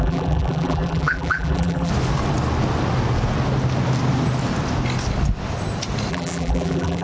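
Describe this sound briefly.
Steady motor-vehicle noise: a car's engine hum under continuous road or traffic rumble, with a few faint clicks.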